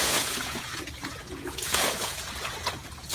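Muddy water being bailed out of a shallow stream pool with a bucket: three splashes of scooped and thrown water, the last one near the end the loudest, with trickling between.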